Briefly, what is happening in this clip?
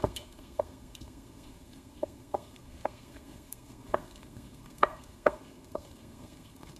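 Wooden spatula stirring and scraping the bottom of a stainless steel skillet of shrimp simmering in stock: quiet, scattered taps and knocks over a faint steady hum.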